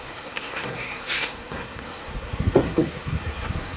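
A cloth sheet pulled off a pickup's tailgate: a short rustle of fabric about a second in, then a few soft low thumps.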